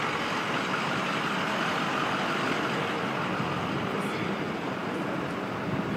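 Steady noise of idling emergency trucks and city traffic, even and unbroken.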